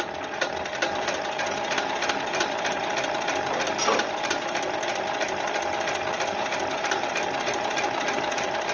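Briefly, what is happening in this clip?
Hightex industrial zig-zag sewing machine starting up and running steadily, its needle stitching a rope onto netting in a fast, even clatter.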